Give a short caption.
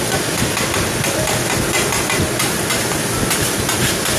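Metal spatula clicking and scraping against a steel teppanyaki griddle and a metal bowl as beaten egg is poured and spread.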